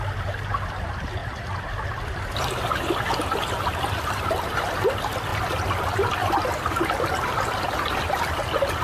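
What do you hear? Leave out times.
Shallow creek water running over stones, a steady babbling trickle.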